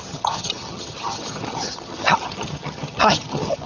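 A dog barks twice in the second half. Small clicks and knocks come near the start.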